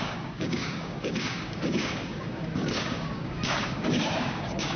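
Scattered rifle fire from a mock WW2 battle: about ten irregular shots of blank ammunition, roughly two a second, each with a short echo.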